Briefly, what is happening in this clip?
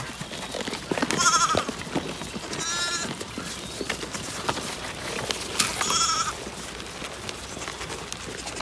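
Newborn lambs bleating.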